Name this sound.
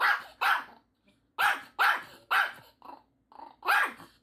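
dog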